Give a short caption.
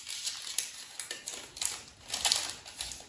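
Parchment paper crinkling and rustling against a metal loaf pan as sourdough dough is pressed and tucked into it, in short irregular bursts with light taps.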